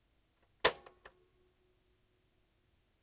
Stop on a vintage reel to reel recorder I found on a flea market
stop, tape, cassette, recorder, reel-to-reel